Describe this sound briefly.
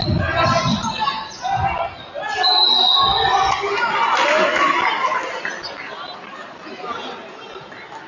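A basketball dribbled on a hardwood gym floor, with the crowd's voices in the background.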